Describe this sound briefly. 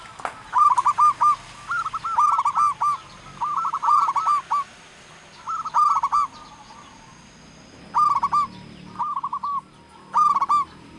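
Zebra dove (perkutut) cooing over and over.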